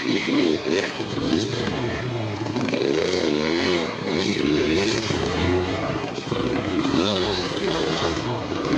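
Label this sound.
dirt bike engine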